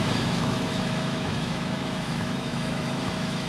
Soundscapes > Urban
20251024 ParcCanBatlloParcdeCalistenia Humans Construction Machine Noisy
Humans, Noisy, Construction, Machine